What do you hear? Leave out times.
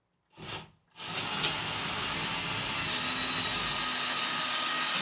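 Cordless drill with a socket bit driving lag bolts through a TV wall-mount bracket, its clutch set to low torque. It runs in bursts: a short one.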